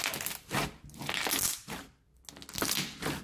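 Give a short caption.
Hands squeezing, folding and stretching crunchy beaded slime.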